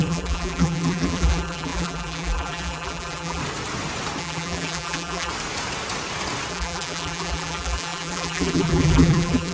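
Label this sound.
thunderstorm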